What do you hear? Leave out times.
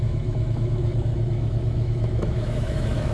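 Engine and pusher propeller of a Super Petrel 100 amphibian running steadily as it moves on the water, heard from inside the cockpit.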